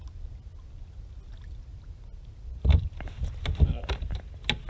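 Knocks and clatter on a kayak over a low steady rumble. About three seconds in, a loud, irregular string of sharp knocks and clicks begins.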